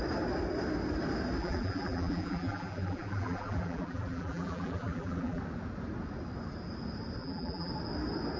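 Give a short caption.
Street traffic: a vehicle passing.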